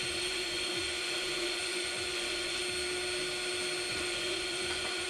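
Electric stand mixer running at a steady speed with a constant motor whine, its beaters whisking beaten egg whites and yolks into a yellow cream.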